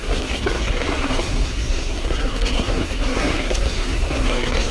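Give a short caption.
2016 Specialized Stumpjumper S-Works 27.5 full-suspension mountain bike descending rocky singletrack at speed: tyres rolling over rock and the bike rattling with frequent small clicks and knocks, over a steady low rumble of wind on the microphone.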